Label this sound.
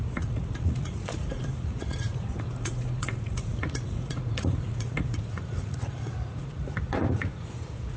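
knife chopping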